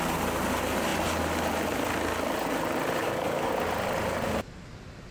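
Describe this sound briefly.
Medical helicopter turbine and rotor noise in three edited sections. First a quieter steady turbine whine.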